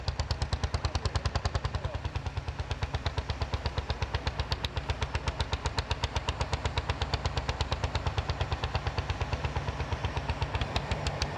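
A large John Deere tractor's diesel engine working under load while it pulls a stubble cultivator through the field, with a rapid, even clatter of about eight beats a second over the engine.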